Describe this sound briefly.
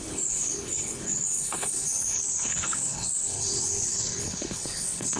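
Insects chirring steadily in the background.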